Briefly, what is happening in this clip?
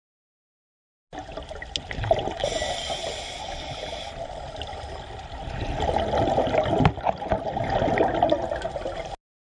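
Scuba diver breathing underwater through a regulator: short hissing inhalations alternating with longer rushes of exhaled bubbles.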